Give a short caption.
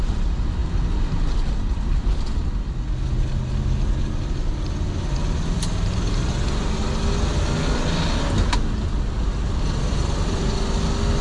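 1970 Pontiac GTO Ram Air IV's 400 cubic-inch V8 heard from inside the cabin under way, its pitch climbing again and again as the car accelerates, over steady road noise.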